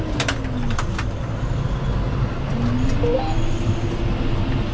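John Deere tractor's diesel engine running under the cab: its note sinks over the first second, then climbs back up about three seconds in, with a few sharp clicks near the start.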